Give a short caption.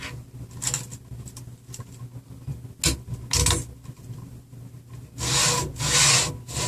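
Linear bearings being pushed into a 3D printer's X carriage on steel smooth rods, heard as scattered clicks and knocks.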